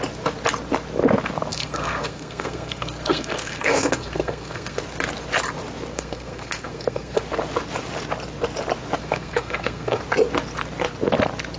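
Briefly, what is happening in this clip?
Close-miked biting and chewing of crispy seasoned fried chicken drumsticks: irregular crunchy bites, some sharper and louder than others, with chewing between them.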